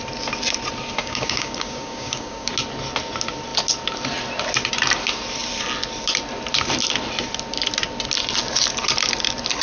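Irregular small clicks and crackles of a knife blade cutting and peeling clear protective plastic film off a die-cast model excavator, some clicks coming in quick clusters.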